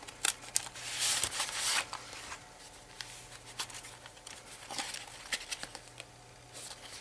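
Paper and cardstock pages of a handmade notebook being handled and flipped: soft rustles and light ticks, with a longer paper swish about one and a half seconds in.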